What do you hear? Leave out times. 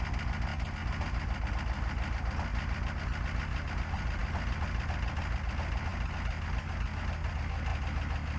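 Chevy 6.5-litre V8 diesel cold-starting at −3°F.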